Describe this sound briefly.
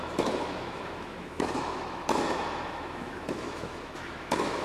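Tennis rally on a clay court.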